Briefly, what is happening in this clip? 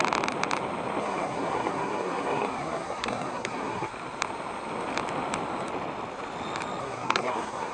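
Electric 1/10-scale RC touring car heard from its own onboard camera: a Hobbywing V10 21.5T brushless motor and gear drive whining, the pitch rising and falling with speed, over steady tyre noise on asphalt. Sharp knocks from bumps come now and then.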